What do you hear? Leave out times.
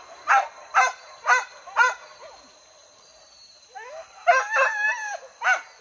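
Hunting dogs barking in two runs of quick, high-pitched barks.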